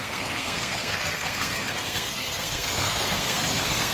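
Hailstorm: hailstones and rain pelting the ground and a parked motorcycle, a steady, dense hiss.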